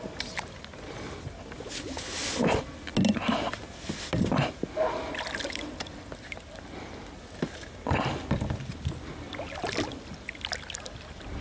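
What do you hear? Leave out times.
Oars and a long pole worked in the water beside an inflatable rubber boat: irregular splashes and sloshing, with scattered knocks against the boat.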